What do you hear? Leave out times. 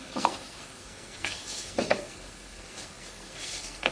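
Paper pages of a photobook being handled and turned by hand: faint paper rustles and a few soft sharp taps at irregular moments as the folded pages are opened out.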